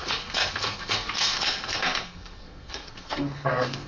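Tarot cards being shuffled by hand: a run of quick card snaps, about four a second, that stops about two seconds in, followed by a few scattered taps.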